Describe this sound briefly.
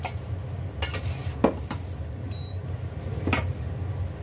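A metal spoon clinking and scraping against a stainless steel pot as sliced garlic is stirred and lifted out of hot oil, over a steady sizzle of the frying garlic.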